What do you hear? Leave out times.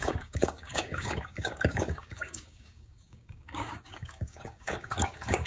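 A puppy lapping water from a stainless steel bowl: a fast, rhythmic run of wet laps.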